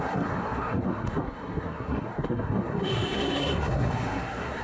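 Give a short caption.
Car engine running with a low, uneven rumble.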